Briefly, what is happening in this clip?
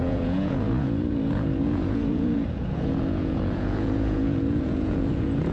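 Dirt bike engine heard up close from the rider's helmet, its revs rising and falling constantly as the bike works through a tight trail, with other dirt bikes running just ahead.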